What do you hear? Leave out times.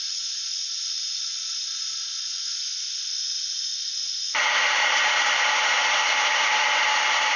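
Metal lathe running while its cutting tool takes a lengthwise cut along a cast aluminium workpiece: a steady machine whine with held tones and a hiss of cutting.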